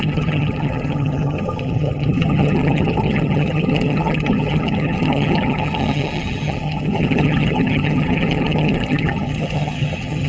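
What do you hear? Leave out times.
Scuba diver breathing through a regulator, heard underwater.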